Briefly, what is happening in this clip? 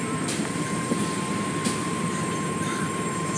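Automatic car wash heard from inside the car: a steady rush of water spray and spinning cloth brushes against the glass and body.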